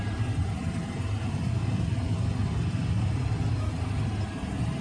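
Desktop FDM 3D printer running a print, its motors and fans making a steady mechanical whir and hum.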